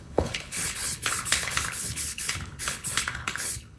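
Aerosol spray paint can spraying onto a rifle stock in a series of short hisses with brief gaps between them.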